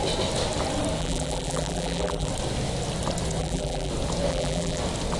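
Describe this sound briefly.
Takoyaki batter sizzling steadily on a hot takoyaki griddle, with small scattered pops, as fresh batter is squeezed over the half-cooked balls.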